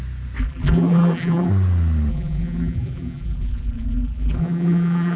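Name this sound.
car engine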